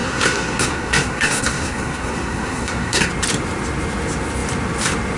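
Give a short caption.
Tarot deck being shuffled by hand: soft, irregular card flicks and taps.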